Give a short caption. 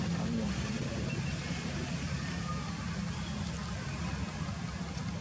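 Steady low rumble.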